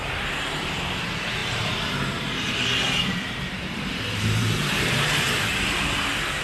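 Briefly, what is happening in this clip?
City street traffic passing close by.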